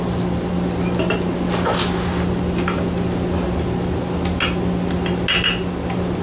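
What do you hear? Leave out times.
Scattered small clicks and clinks of a screwdriver and small screws against a ceiling fan's light-kit housing as the globe screws are started, over a steady low hum.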